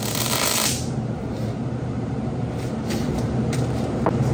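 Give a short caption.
An angle grinder spinning down, its whine falling in pitch.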